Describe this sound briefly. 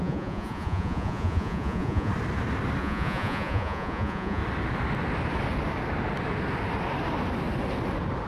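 Road traffic passing on a city street.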